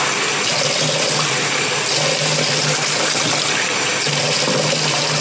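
Water running steadily from a bathtub faucet into the tub.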